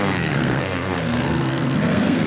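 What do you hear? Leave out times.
Several motocross bikes racing through a dirt corner, their engines revving up and down again and again as the riders work the throttle, several at once.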